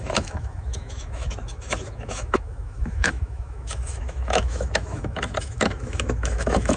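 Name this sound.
hand tools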